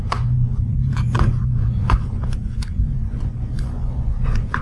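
Scattered light clicks and taps as a plastic tablet is handled and shifted on a silicone work mat, the sharpest just after the start, over a steady low hum.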